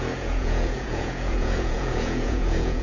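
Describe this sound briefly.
Corded electric hand polisher running steadily, its foam pad buffing number three scratch remover into a clear plastic hockey-game dome.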